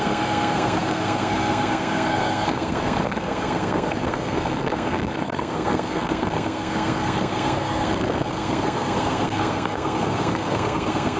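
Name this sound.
outboard motor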